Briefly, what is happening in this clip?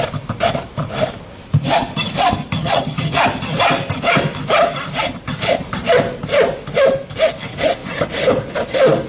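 Farrier's rasp drawn back and forth across a horse's hoof wall in a steady rhythm of rough scraping strokes, dressing the outside of the hoof.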